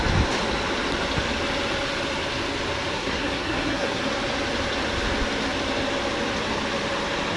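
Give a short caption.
Steady hum and hiss of a room air conditioner.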